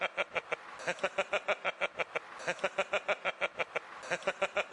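A man laughing heartily in long runs of rapid 'ha-ha' pulses, about seven a second, with a short catch of breath between runs roughly every one and a half seconds.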